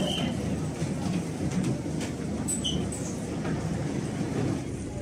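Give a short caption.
River shuttle boat's engine running.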